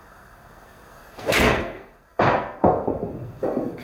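A golf iron (PXG 0311 seven iron) swung and struck off an indoor hitting mat, the shot hit heavy (fat), with the club catching the mat before the ball. The strike comes about one and a half seconds in, followed by three more sharp thuds.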